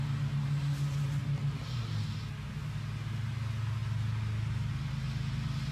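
An engine running steadily with a low drone, dropping a little in pitch about one and a half seconds in.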